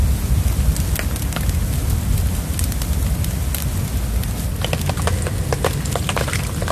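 Wood campfire crackling, with sharp pops scattered through and thicker crackling over the last few seconds, over a low steady rumble.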